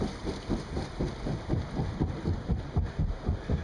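Churning, rushing water alongside a river-rapids ride boat, with irregular low rumbling thumps throughout.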